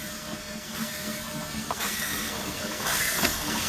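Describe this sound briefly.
Steam locomotive No. 110 passing close by, its steam hissing.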